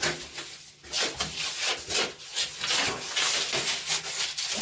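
Self-adhesive isolon (polyethylene foam) sheet rustling and rubbing as hands press and smooth it onto a plastic sewer pipe, in a series of short brushing strokes.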